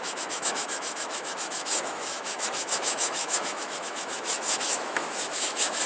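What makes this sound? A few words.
sandpaper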